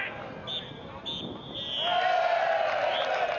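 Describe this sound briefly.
Players and spectators shouting across a floodlit football pitch.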